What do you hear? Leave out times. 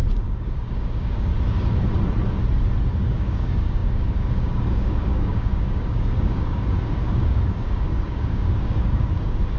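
Steady low rumble of a car on the move, engine and tyre noise as picked up by a dashcam.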